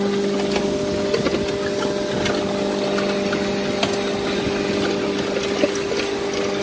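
Hydraulic system of a scrap baling press running: a steady hum from the pump unit with a constant hiss. Scattered light metallic clicks and ticks sound over it.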